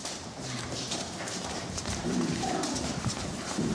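Pulis trotting on a hard tiled floor: a busy run of claw clicks on the tiles, mixed with the handlers' footsteps.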